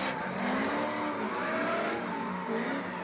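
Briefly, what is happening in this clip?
Drift cars' engines revving up and down over and over, the pitch rising and falling many times, with tyres squealing and skidding as the cars slide sideways in tandem.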